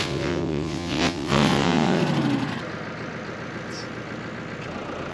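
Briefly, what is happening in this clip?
Tractor engine running.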